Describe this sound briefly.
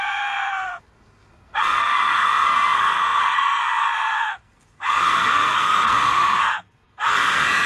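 Aztec death whistle, a skull-shaped whistle, blown in long, piercing, scream-like blasts.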